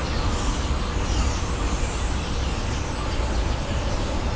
Moorlinse, Berlin-Buch, Deutschland - starlings (Sturnus vulgaris), remote traffic
many starlings (Sturnus vulgaris) chatting in the dense reed at Moorlinse pond, Berlin Buch. Intense drone from the nearby Autobahn ring
(Sony PCM D50, Primo EM272)